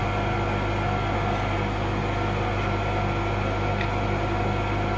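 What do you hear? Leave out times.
Solder fume extractor fan running with a steady, constant hum.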